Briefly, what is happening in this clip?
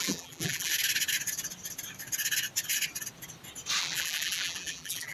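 Felt-tip marker scratching across paper in repeated back-and-forth colouring strokes, coming in short spells with small pauses between.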